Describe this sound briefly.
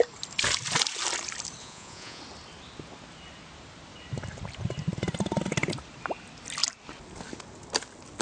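River water splashing as a bottle is dunked into it.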